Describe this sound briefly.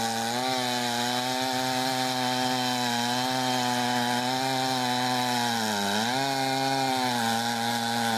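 Two-stroke chainsaw running at full throttle, cutting into the base of a tree trunk.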